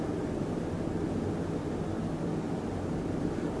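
Steady low background rumble with no speech.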